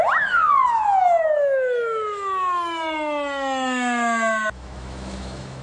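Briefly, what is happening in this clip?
Police car siren: two quick rising-and-falling wails.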